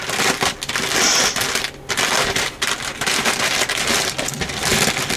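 Clear plastic packaging bag of diamond-painting drill packets being handled and turned over, crinkling with irregular crackles and a few sharper snaps.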